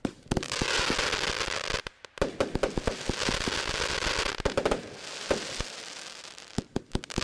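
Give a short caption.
100-shot, 30 mm compound firework cake (Broekhoff Thundering Pirate 'Meteor Rain') firing shot after shot, each a sharp report with a short fading tail.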